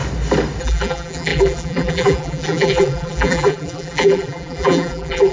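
Fine-tip pen writing small lettering on paper: a series of short, irregular taps and scratches as each stroke is made.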